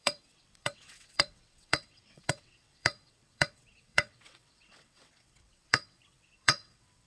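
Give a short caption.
Large flat knife blade chopping at a thin green bamboo stalk.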